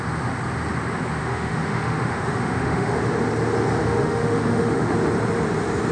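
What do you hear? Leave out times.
Steady distant road traffic rumbling.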